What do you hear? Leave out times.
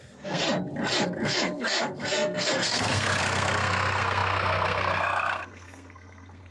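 JCB 3DX backhoe loader's diesel engine being started: a few clicks and a knock.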